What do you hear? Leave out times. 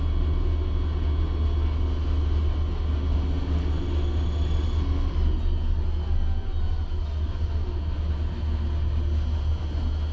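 Liebherr tower crane running as it raises its jib under a 6.5-tonne load, heard in the operator's cab.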